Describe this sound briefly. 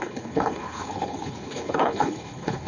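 Steady wash of a fishing boat at sea, broken by scattered short knocks and splashes.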